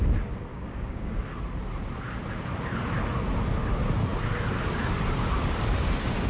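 Low, dense rumble with a brief swell at the start, then growing slowly louder.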